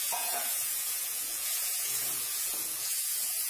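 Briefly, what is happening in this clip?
Water poured from a steel mug into a hot kadai of fried potato masala, hissing and sizzling loudly as it hits the hot oil: the fried spice base being deglazed to make the gravy.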